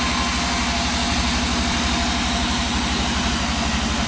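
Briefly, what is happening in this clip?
Vertical band saw running steadily with a constant hum while its blade cuts through a slab of hard teak wood.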